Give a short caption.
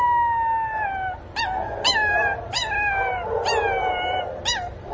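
Pinscher puppy crying for its absent mother: a long series of high whimpering yelps and howls, most sliding downward in pitch, coming in two dense bouts after a quieter start.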